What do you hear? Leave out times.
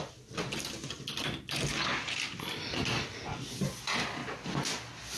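Handling and moving-about noises: scattered knocks, clicks and rustles.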